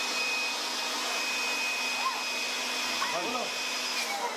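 A steady rushing, hiss-like noise with a thin high tone over it, and the tone starts sliding down in pitch near the end.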